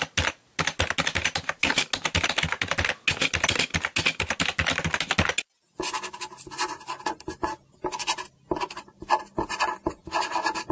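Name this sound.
keyboard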